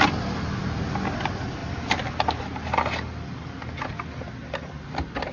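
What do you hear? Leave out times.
Plastic engine cooling shroud being worked loose and pulled off a scooter's cylinder head.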